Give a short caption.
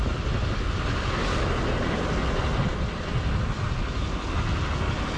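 Motorcycle running at road speed, its engine mixed with wind rumble on the bike-mounted microphone: a steady low rumble throughout.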